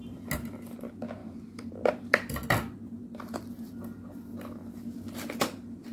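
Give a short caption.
A cardboard gimbal box being handled and opened: scattered clicks, taps and knocks of the box flaps and packaging, with a steady low hum underneath.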